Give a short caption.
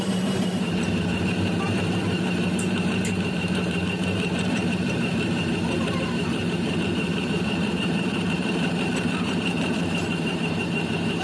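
Metal lathe running steadily, turning a steel excavator bucket pin with the cutting tool taking a cut: a continuous motor hum with a high whine.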